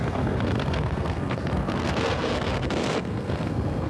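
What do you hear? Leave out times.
Wind buffeting the microphone of a camera riding on a moving street go-kart, mixed with the kart's engine and tyre road noise. The rush swells in three long surges and eases off between them.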